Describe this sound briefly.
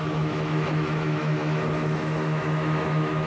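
A motor longboat's three 40 hp engines running steadily under way: a loud, even drone with a strong low hum.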